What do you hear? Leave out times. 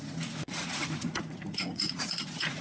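A metal spoon clinking and scraping against a ceramic bowl in quick, irregular strokes as diced avocado is stirred.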